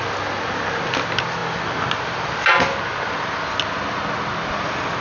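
An enamel plate being set down on newspaper over a tiled floor: a few light clicks and knocks, the loudest about two and a half seconds in with a short ring, over a steady background hiss.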